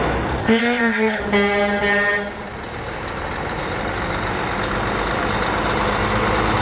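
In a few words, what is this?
truck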